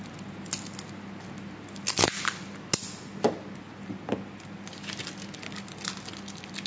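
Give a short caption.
Smartphone parts being handled during disassembly.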